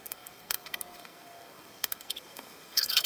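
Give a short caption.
Click-type torque wrench tightening cylinder head bolts: scattered sharp clicks of the ratchet and wrench, with a couple of short rattles, as the bolts are brought up to torque.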